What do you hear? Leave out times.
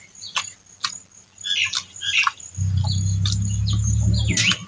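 Close-miked eating sounds of rice and saag eaten by hand: wet chewing, lip smacks and sharp mouth clicks with short squeaky smacks.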